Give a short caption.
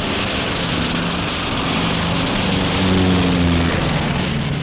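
Twin radial piston engines of C-119 cargo planes running at high power for takeoff and flight.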